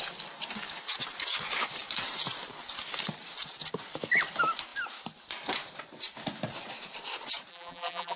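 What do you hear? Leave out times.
Cocker spaniel puppies playing and scuffling.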